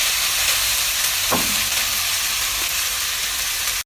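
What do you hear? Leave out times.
Chicken and shredded ginger sizzling in a wok while a spatula stirs and scrapes the pan.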